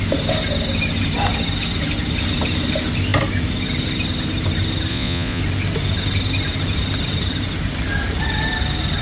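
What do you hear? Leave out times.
Sliced chillies, garlic and lime leaves sizzling in oil in a nonstick frying pan, a steady hiss, with a wooden spatula stirring and now and then clicking against the pan.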